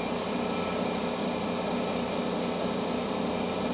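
Air compressor running steadily, a loud, even motor drone with a constant hum as it builds back up to pressure.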